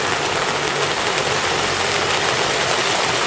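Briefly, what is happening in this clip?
Steady rush of rain and water on a flooded street as cars drive slowly through the deep floodwater.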